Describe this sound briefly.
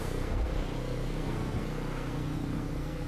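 A motor vehicle's engine running steadily, a humming drone that fades slowly.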